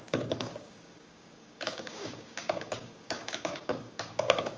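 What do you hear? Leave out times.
Typing on a computer keyboard.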